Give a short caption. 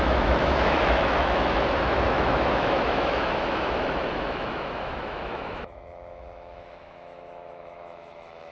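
Japan Airlines Boeing 767 jet engines running loud on the landing roll-out, a dense steady roar.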